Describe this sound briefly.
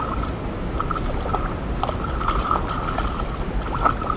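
Hooked trout thrashing at the surface, with small irregular splashes and a hand slapping and dipping into the shallow water to grab it.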